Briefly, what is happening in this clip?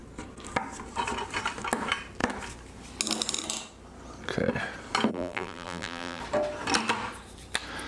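Hands handling small plastic pipe fittings and a roll of PTFE (Teflon) thread tape: irregular small clicks, taps and rustling as the tape is pulled and wrapped around a threaded fitting.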